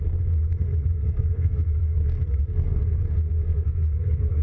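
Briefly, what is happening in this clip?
Steady low rumble of wind and road vibration picked up by a camera mounted on a road bike's handlebars while riding along a paved path.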